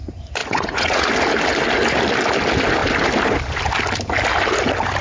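Muddy soapy water sloshing and splashing in a plastic basin as a hand scrubs a plastic toy vehicle in it. It starts about half a second in and keeps up as a busy, irregular splashing.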